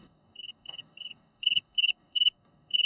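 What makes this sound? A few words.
cricket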